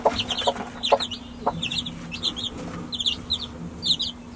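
Baby chicks peeping in quick runs of short, high chirps, while the mother hen clucks in short, low notes, mostly in the first couple of seconds.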